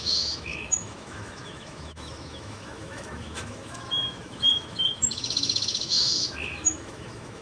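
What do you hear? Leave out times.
Small backyard songbirds chirping in short bursts of high calls and quick trills.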